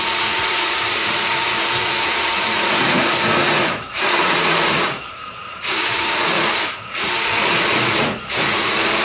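Cordless drill spinning a Clog Dog flex shaft with chain knockers inside a kitchen sink drain line to scour the pipe clean. The drill runs with a steady whine and stops briefly about five times, the longest pause about five seconds in.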